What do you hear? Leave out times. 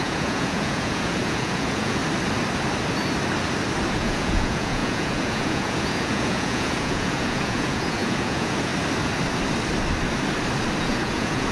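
Steady, unbroken rush of a waterfall and the whitewater rapids below it.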